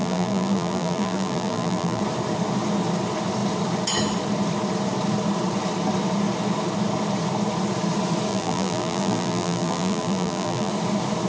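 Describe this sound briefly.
Kitchen range hood extractor fan running with a steady hum. A couple of brief knocks.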